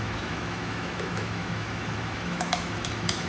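A metal spoon scraping thick tempoyak paste out of a plastic bottle, with a few light clicks and taps of the spoon against it, over a steady low hum.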